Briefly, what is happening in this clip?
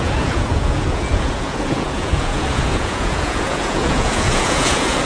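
Wind and choppy sea water washing as a motor yacht cruises past.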